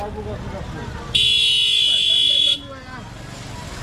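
A vehicle horn sounds one steady blast of about a second and a half, starting a little over a second in. Under it is the low rumble of slow, jammed traffic.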